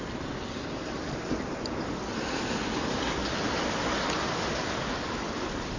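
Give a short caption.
Surf washing against jetty rocks, with wind gusting across the microphone; the noise swells and eases in slow surges.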